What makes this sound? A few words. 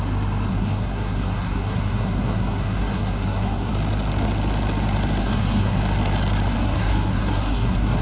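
skid steer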